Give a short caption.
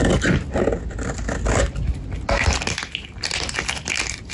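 Bars of dry soap being cut with a blade, giving irregular crisp crackling and crunching as the brittle soap splits, with short pauses between cuts.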